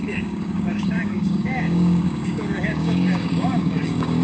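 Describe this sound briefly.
Suzuki LT50 QuadRunner's small 49cc two-stroke single-cylinder engine running, growing louder as the quad comes closer.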